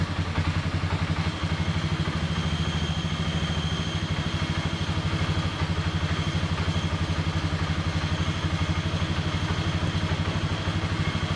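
Polaris Sportsman 500 ATV's single-cylinder four-stroke engine idling steadily with a fast, even thump, run after an oil change so the fresh oil circulates through the engine. A faint steady high whine joins about one and a half seconds in.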